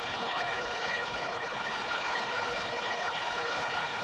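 Stadium crowd noise with a steady, unbroken drone of vuvuzelas held over it.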